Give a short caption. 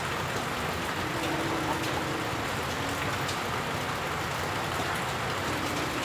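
Steady rain hiss throughout.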